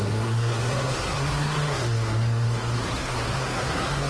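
Mercedes G-Class twin-turbo V8 in sport mode, heard through open windows as the SUV drives through a road tunnel. The engine note steps in pitch about two seconds in.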